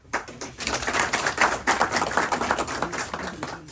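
A small audience clapping, starting just after the beginning, loudest in the middle and tapering off near the end.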